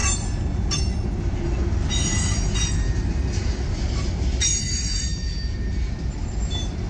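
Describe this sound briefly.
CSX freight cars (covered hoppers and tank cars) rolling past at a grade crossing: a steady, loud rumble of wheels on rail, with irregular sharp clicks and clanks and brief high-pitched wheel squeals now and then.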